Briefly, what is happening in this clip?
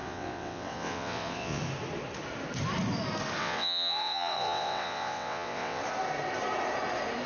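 Volleyballs being hit and bouncing on a hardwood gym floor, with short high squeaks of sneakers on the court and players' overlapping voices throughout, in a large echoing gym.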